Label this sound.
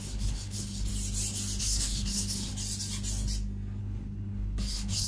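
knife sharpening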